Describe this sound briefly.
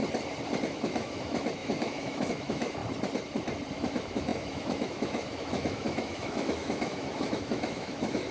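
Freight train of box wagons passing close at speed: a steady rumble with rapid clatter of wheels over the rail joints.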